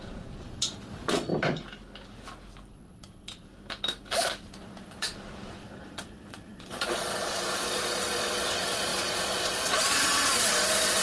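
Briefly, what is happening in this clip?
Scattered clicks and knocks from handling a metal band and its screw.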